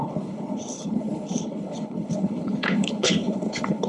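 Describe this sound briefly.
Felt-tip marker dragged across paper in short shading strokes, a squeaky scratching repeated many times.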